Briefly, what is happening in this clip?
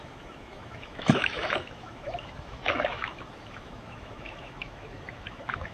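A hooked catfish thrashing and splashing at the water's surface as it is played toward a landing net: several short splashes at irregular intervals.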